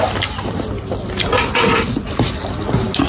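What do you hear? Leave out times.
Wet, scattered clicks and squishes of eating by hand: rice and chilli chicken being mixed with the fingers on a plastic plate, with chewing and lip smacks.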